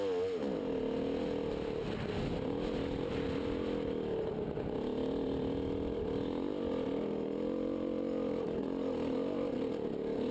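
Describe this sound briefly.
Dirt bike engine running under varying throttle as it climbs a trail, its pitch rising and falling.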